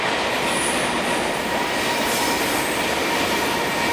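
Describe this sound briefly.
Long freight trains of container wagons passing close by, a steady loud rumble with the wheels clacking over the rail joints.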